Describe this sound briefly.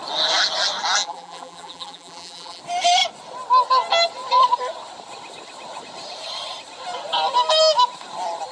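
Waterfowl honking.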